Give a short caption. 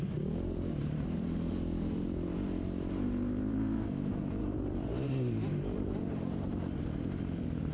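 KTM 250 SX two-stroke motocross engine revving hard.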